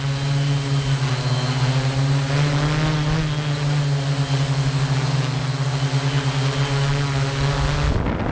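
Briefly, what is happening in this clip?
A multirotor drone's motors and propellers give a steady, pitched whine.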